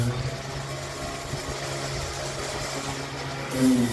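Handheld electric sander running against a steel hull bottom with a steady hum. It drops away about a third of a second in and starts up again just before the end.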